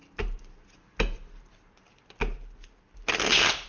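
A tarot deck being shuffled by hand: three sharp taps about a second apart, then a loud, brief riffle of the cards near the end.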